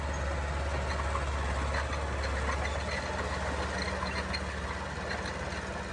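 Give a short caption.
Diesel engines of earthmoving machinery running steadily, a low drone with noisy clatter above it.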